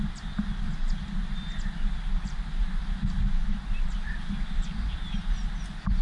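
Steady low rumble, with faint short high chirps scattered through it and two sharp knocks, one at the very start and one about five and a half seconds in.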